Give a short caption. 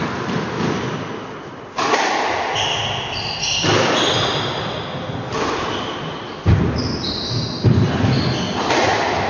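A squash rally: the ball cracking off racquets and the court walls in quick, irregular hits, with rubber-soled shoes squeaking on the wooden floor between strokes.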